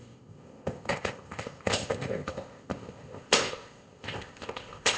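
Scissors cutting into stiff plastic-and-cardboard toy packaging: a run of crackling and clicking, starting about a second in, with several sharp, loud snips.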